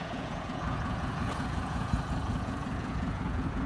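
Hindustan Contessa's four-cylinder petrol engine idling steadily, a regular low pulsing from the exhaust.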